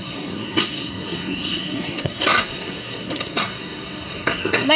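Steel cooking pot on a wood fire: its lid lifted off and a metal spoon knocking and scraping in the pot, a few sharp clinks, the loudest about two and a half seconds in.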